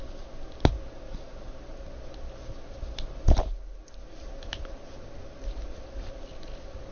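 Rubber tyres being worked by hand onto the small plastic wheel rims of a model car kit: light handling noise with a sharp click about half a second in, a louder knock about three seconds in, and a few quick light ticks near the end.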